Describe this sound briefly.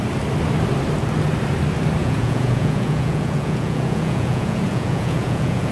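Heavy rain falling: a steady hiss with a low hum underneath.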